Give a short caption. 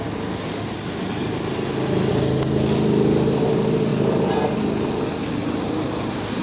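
Nova Bus LFSA articulated city bus pulling away and passing.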